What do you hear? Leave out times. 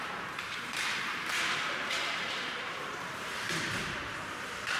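Ice hockey play on an indoor rink: sticks knocking against the puck and ice with skates scraping, about eight sharp knocks echoing in the hall.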